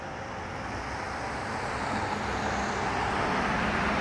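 A car approaching along the road, its engine and tyre noise growing steadily louder.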